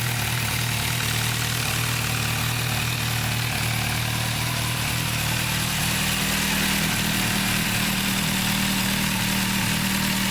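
MV Agusta Brutale motorcycle engine idling steadily, its main tone shifting a little higher about halfway through.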